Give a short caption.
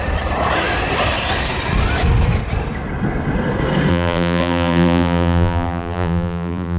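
Traxxas UDR radio-controlled desert truck driving on rough dirt on a 4S battery.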